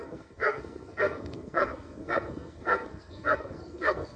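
German Shepherd barking in a steady, even rhythm, about two barks a second.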